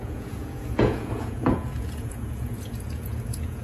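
Halved lemons squeezed by hand over a glass measuring cup, juice dripping into the glass. Two sharp knocks, one about a second in and a smaller one soon after.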